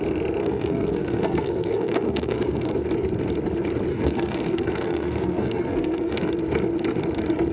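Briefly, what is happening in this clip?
Mountain bike riding noise: a steady rush of tyre rolling and wind on the microphone as the bike goes from a paved lane onto a gravel track.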